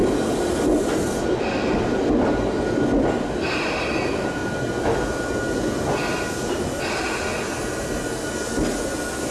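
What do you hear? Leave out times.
Tobu 10030-series electric train moving slowly into a station platform, its wheels squealing steadily over a continuous rumble of wheels on rail.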